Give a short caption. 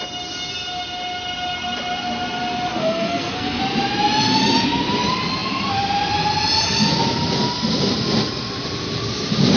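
Electric commuter train pulling away: its traction motors whine in several tones that climb in pitch as it gathers speed.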